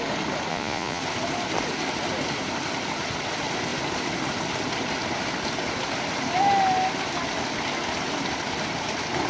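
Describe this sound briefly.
Water running steadily from a spring box's pipe outlet into a rocky stream bed. Faint voices are mixed in.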